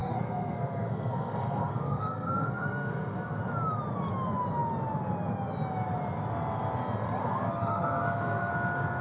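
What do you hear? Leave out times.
Police car siren on a slow wail, rising quickly, holding.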